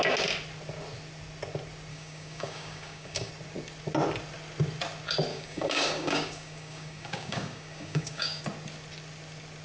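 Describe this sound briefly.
Wooden chess pieces knocking and clicking against a wooden board and table as they are moved and handled, in irregular knocks with several sharper ones. A steady low hum runs beneath.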